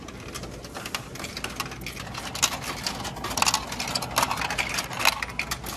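Coins pushed by hand into a self-checkout machine's coin slot, clinking as they drop through the coin mechanism: a run of irregular small metallic clicks, thickest in the middle.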